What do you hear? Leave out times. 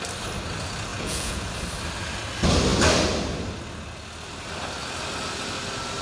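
Mack garbage truck with a McNeilus front-loader body, its diesel engine running steadily.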